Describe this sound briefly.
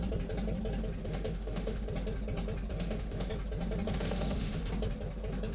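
Yamaha XV1600 carbureted V-twin idling through a homemade 50 mm stainless straight pipe with no baffle, open and loud, with the loping three-beat idle rhythm.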